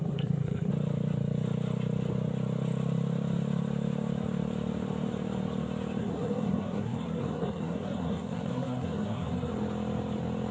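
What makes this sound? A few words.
motorcycle engine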